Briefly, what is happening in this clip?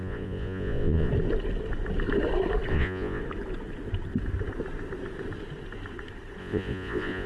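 Earthquake rumble heard underwater: a continuous deep roar of the shaking seabed and water, with rattling and knocking from vibrating rock.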